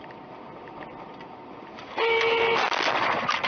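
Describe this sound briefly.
Car road noise with scattered knocks.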